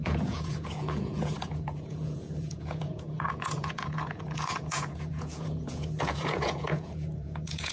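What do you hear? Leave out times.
Rifle parts handled in a foam-lined plastic hard case: scattered clicks and knocks of plastic and metal pieces being lifted and set down.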